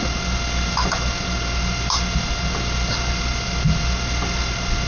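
A few light clicks and taps from paint pots and a brush being handled while mixing paint, the sharpest about two seconds in and a duller knock near the end, over a steady low electrical hum.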